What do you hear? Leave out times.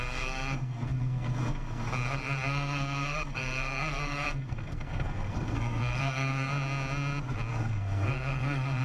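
Racing go-kart engine heard up close from on board, pitch climbing steadily through the straights and falling off sharply each time the driver lifts for a corner, several times over.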